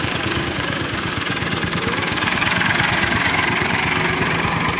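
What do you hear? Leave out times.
Massey Ferguson 385 tractor's diesel engine running steadily under load while pulling a planter, with a fast, even engine beat.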